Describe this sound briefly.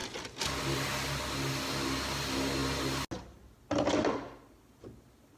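A short rip of masking tape.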